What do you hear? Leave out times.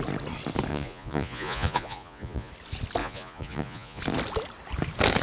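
Irregular rustling and crackling of reeds against a small boat, with scattered sharp clicks and knocks from the boat and gear as the hunter settles into a hide made of pressed-down, half-broken reed stalks.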